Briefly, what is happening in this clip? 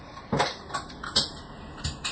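Mahjong tiles clicking and clacking against each other and on the table top as players draw, place and discard them. The knocks are irregular.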